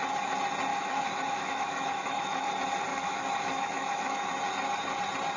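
Electric mixer running steadily at constant speed, beating butter and sugar in a stainless steel bowl, with a steady motor whine.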